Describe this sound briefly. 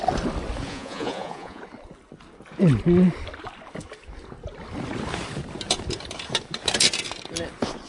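Paddling an inflatable kayak.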